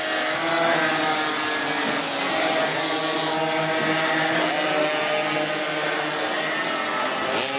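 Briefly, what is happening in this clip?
Several small two-stroke minimoto (pocket bike) engines buzzing, revving up and down in overlapping pitches as the bikes race through the corners.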